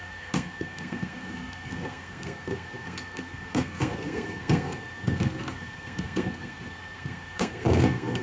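Plastic K'nex rods and connectors clicking and knocking as they are handled and fitted together: scattered faint clicks, with a louder cluster of knocks near the end.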